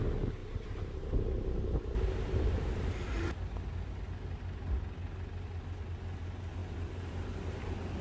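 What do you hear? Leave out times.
Road vehicle running, a steady low rumble.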